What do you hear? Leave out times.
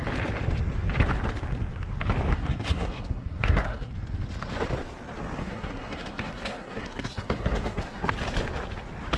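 Nukeproof Mega RS mountain bike descending a wet, muddy, rocky trail: a steady rush of wind and tyre noise broken by repeated sharp knocks and rattles as the bike hits rocks and roots.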